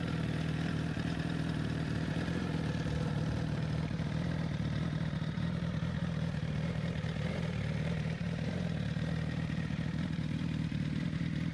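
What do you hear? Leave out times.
Suzuki GSX-R1000's inline-four engine idling steadily through an aftermarket Pro Race exhaust.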